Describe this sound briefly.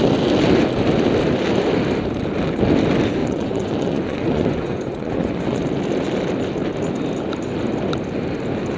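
Wind rushing over the microphone of a camera on a moving bicycle, mixed with road noise from the bike.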